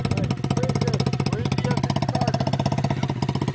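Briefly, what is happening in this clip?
Small 110 cc single-cylinder pitbike engine idling with a rapid, even putter.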